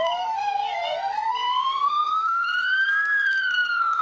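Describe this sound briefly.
Several fire-engine sirens sounding together.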